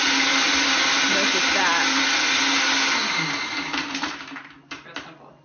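Countertop blender running at full speed, chopping ice in a protein shake, with a loud steady motor hum. About three seconds in it is switched off, and the motor winds down with falling pitch to a stop, followed by a few light clicks.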